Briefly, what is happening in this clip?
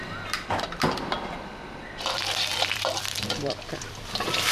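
Cut luffa sizzling as it stir-fries in a wok, with a metal spatula clicking and scraping against the pan.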